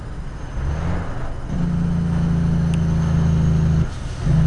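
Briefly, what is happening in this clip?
Heavy truck's diesel engine running under way, heard from inside the cab as a low steady drone.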